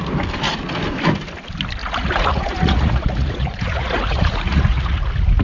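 A wooden canoe paddle stroking through lake water, with a steady low rumble of wind on the microphone.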